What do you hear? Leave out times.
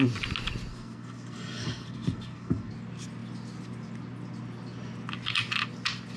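Light plastic clicks and taps as a metal detector's lower shaft is worked into the search coil's mounting yoke by hand.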